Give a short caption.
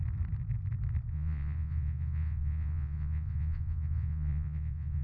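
Roller-ski wheels rolling over coarse asphalt: a loud, steady rumble with a hiss above it, heard right at the wheels.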